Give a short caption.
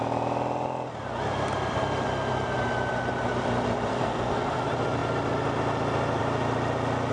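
Motorcycle engine running under way, heard from on the bike over steady wind and road noise. The engine note drifts in pitch with speed.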